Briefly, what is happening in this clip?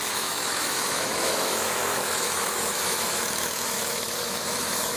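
Several dirt-oval racing go-karts lapping the track together.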